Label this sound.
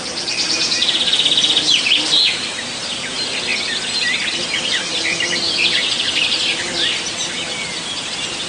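insect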